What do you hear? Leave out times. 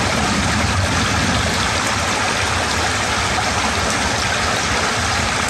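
Small creek running: a faint, steady rush of water.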